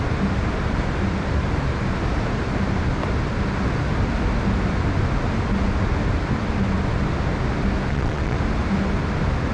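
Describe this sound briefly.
Steady rushing of a fast-flowing river and waterfall over rock, an even, unbroken noise with no distinct events.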